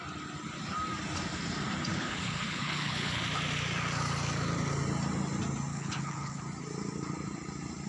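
Tipper lorry's diesel engine and tyres passing by on a dirt track, growing louder to a peak about halfway through and then fading as it drives away.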